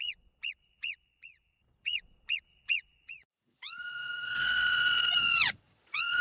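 Marmot calling: eight short, sharp whistles in two quick groups of four, then, from about halfway, two long, louder, steady whistles of about two seconds each.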